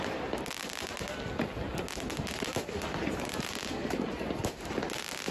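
Fireworks going off in an irregular, rapid series of sharp cracks and pops, some bunched into crackling clusters, with one louder bang near the end.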